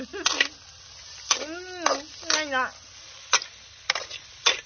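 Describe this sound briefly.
Metal spatula scraping and clacking against a steel wok during stir-frying.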